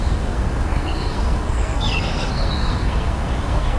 Soundscapes > Nature
Birds Singing with City Noise Floor in the Background
Birds singing on November saturday morning with the city noise in the background